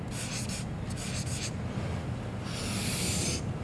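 Felt-tip marker writing on flipchart paper: two short scratchy strokes, then a longer, louder stroke about three seconds in.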